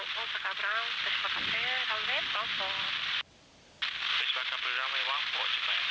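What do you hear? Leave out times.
Air traffic control radio chatter on an airband receiver.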